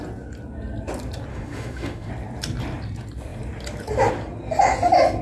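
Chewing of soft steamed vegetable momos (dumplings), with faint wet mouth clicks, then a few brief voice sounds about four seconds in.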